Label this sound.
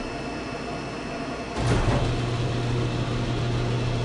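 printing press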